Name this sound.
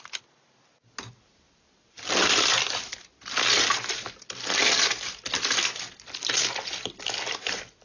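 slime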